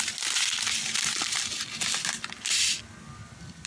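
Small plastic bags of diamond-painting drills crinkling as they are handled, a run of crackly rustles that dies down about three seconds in.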